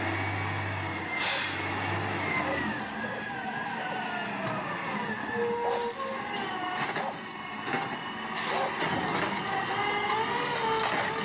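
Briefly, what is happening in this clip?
A 2016 Autocar ACX garbage truck with a CNG engine and a Dadee Scorpion automated side-loader works a curbside pickup. The engine rises and falls in pitch as the arm cycles, and there are repeated sharp knocks as carts are handled and dumped.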